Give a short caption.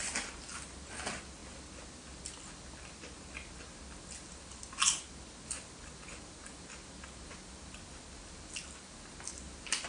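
A person chewing and crunching a salty snack close to the microphone, with short sharp crinkles from a plastic snack packet being handled now and then.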